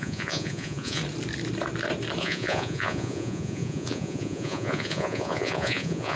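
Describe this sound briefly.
Wet squishing and crackling as a bar of red Sehat soap is squeezed and rubbed between bare hands in foamy water, building lather, with irregular sharp pops and squelches over a faint low hum.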